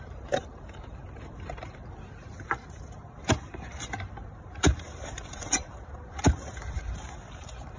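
Hand earth auger with steel spiral blades being worked into red clay soil. It gives about seven sharp knocks and clicks at uneven intervals, with quiet scraping between them; the loudest knocks come near the end.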